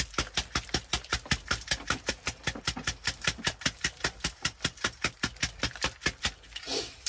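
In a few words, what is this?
garden sieve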